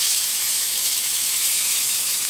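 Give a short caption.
Sausages sizzling in a frying pan on campfire coals.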